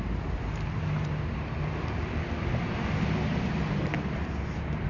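A steady low rumble of motor or traffic noise, with a couple of sharp clicks, about a second in and again near four seconds, from puppies gnawing on a frozen raw tilapia.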